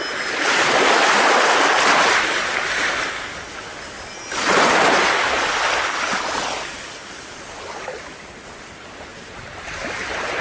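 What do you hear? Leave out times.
Sea waves washing in and drawing back in three slow swells.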